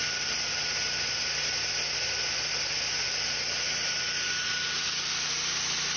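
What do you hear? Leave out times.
Buffalo Turbine Cyclone gasoline debris blower throttled up by remote.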